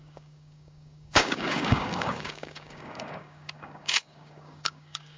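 A single 12-gauge pump shotgun firing a 1 ounce slug, the blast rolling on for about two seconds as it echoes. A couple of seconds later come sharp clacks as the pump is worked.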